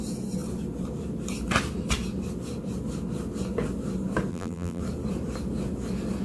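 Wooden rolling pin rolling out a disc of dough on a bamboo board: soft repeated rubbing strokes with a few light knocks, over a steady low hum.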